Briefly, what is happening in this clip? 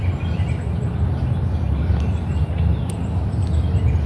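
Birds chirping in short, quickly falling notes over a steady low rumble.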